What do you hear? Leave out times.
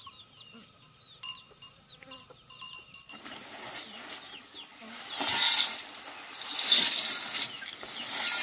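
Plastic tarpaulin and woven feed sack rustling and crackling in several loud bursts as they are pulled and handled.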